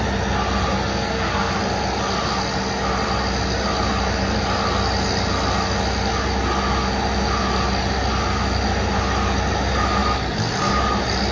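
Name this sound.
reversing alarm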